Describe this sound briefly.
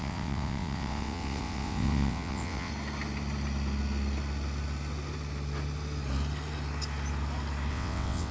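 Komatsu D20P bulldozer's diesel engine running steadily under work.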